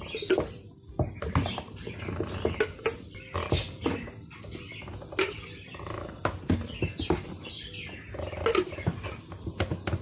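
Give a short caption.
Cracked green olives scooped by hand into a glass jar, knocking and clinking against the glass and the plastic tray in irregular clicks.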